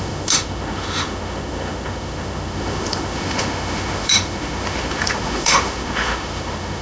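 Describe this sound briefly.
A spoon clinking and tapping against a bowl while eating.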